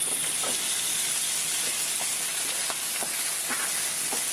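Raw meat pieces frying in hot oil with chopped shallots and garlic in a nonstick pan: a steady high sizzle, with scattered small ticks as a spatula stirs them.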